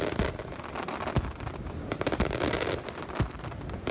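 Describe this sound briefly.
Fireworks display: aerial shells bursting in quick succession, many sharp bangs with patches of crackling between them.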